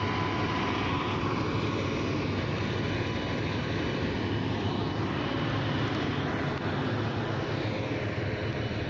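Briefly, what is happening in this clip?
Diesel semi-tractor hauling a loaded shipping container.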